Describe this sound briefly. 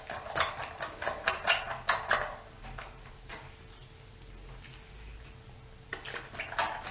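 Quick runs of small metallic clicks and ticks from a precision screwdriver driving tiny screws into an aluminium laptop hard-drive caddy, in two bursts.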